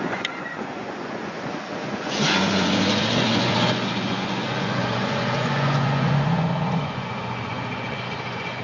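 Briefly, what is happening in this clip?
A car driving past on the road.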